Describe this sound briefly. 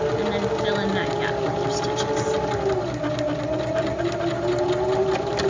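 Electric domestic sewing machine stitching.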